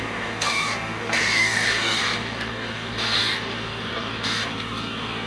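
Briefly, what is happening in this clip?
JCB backhoe loader's diesel engine running steadily.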